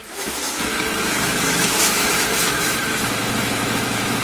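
Chache automatic pattern-sewing machine running a stitching cycle on a strap: the motor hums under a rapid, even needle rhythm. It starts just after the beginning, stays steady and cuts off sharply at the end.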